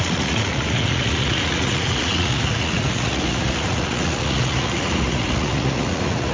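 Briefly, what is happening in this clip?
Passenger carriage of a diesel-hauled Thai ordinary train running along the track: a steady rumble and rattle of wheels on rails under a low hum.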